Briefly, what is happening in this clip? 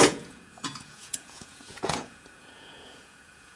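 Scattered light clicks and knocks of things being handled on a workbench, a dozen or so separate taps with short quiet gaps between.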